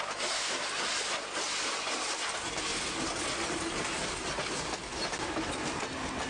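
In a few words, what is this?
steam locomotive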